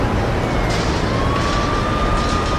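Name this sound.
siren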